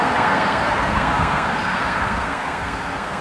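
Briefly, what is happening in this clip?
Noise of a passing vehicle dying away slowly.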